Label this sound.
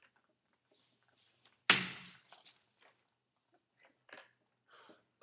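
impact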